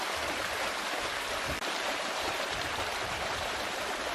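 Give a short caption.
Stream water rushing over rocks.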